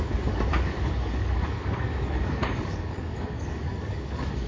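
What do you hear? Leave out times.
A Hiroden Green Mover Max articulated low-floor tram passes close by. Its wheels rumble heavily on the street track, with a few sharp clacks over the rail joints.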